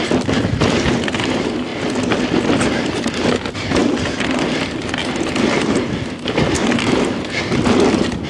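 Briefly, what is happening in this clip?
Mountain bike running fast down a dry dirt trail: a steady rush of tyres on loose dirt, broken by frequent knocks and rattles as the bike goes over bumps.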